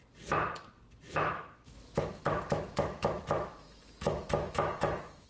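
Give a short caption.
Chef's knife chopping green onions and carrots on a wooden cutting board.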